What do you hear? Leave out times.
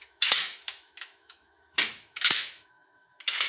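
Steel sliding-bolt door latch worked by hand, the bolts and hinged lever arm clacking and rattling metal on metal. Two long runs of clatter come first.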